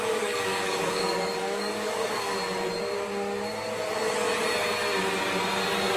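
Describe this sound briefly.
Bissell PowerForce Helix (12B1) bagless upright vacuum, with its 10-amp motor, running while it is pushed back and forth over thick carpet. The motor's pitch wavers up and down with the strokes.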